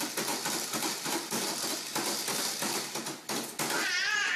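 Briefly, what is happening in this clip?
Hard plastic toys on a baby activity centre clattering and rattling in a rapid run of clicks and knocks.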